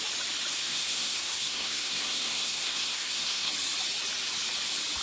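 Steady high hiss of forest background noise, even and unbroken, with no distinct events.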